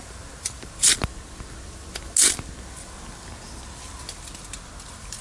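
Ferro rod (firesteel) scraped with a striker over a Trangia spirit burner to light it: three sharp rasping strikes about a second and a half apart, the last the loudest, with a few faint ticks between them. These are repeated attempts to throw sparks into the methylated spirit.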